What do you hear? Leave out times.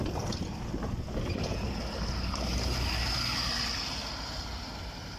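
Van Hool articulated bus moving past close by.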